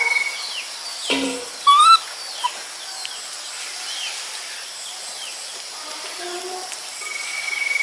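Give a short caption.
Birds calling outdoors.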